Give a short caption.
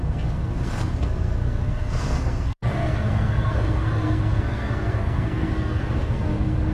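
A boat's engine running steadily, a continuous low drone with a steady hum.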